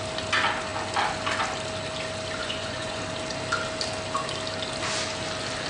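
Metal spoon clinking and stirring in a small steel pan of mutton stock, with light trickling and splashing of liquid, over a faint steady hum.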